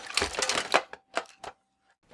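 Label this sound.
paper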